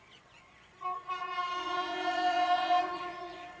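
Electric locomotive's horn sounding as the train approaches: a short toot about a second in runs straight into one long, steady blast that grows louder and stops shortly before the end.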